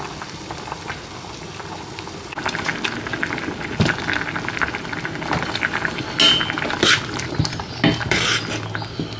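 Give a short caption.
Kitchen handling sounds: scattered clinks and clatters of utensils, a metal pot and dishes.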